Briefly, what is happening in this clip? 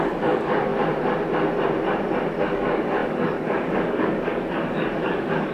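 Steam locomotive running at speed.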